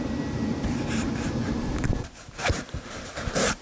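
Steady workshop hum that drops away about two seconds in, followed by a few light knocks and a brief scraping rustle.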